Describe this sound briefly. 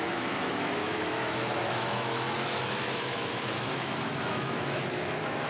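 A field of street stock race cars running flat out on a dirt oval, several engines at once, their pitch rising and falling as they lift and accelerate.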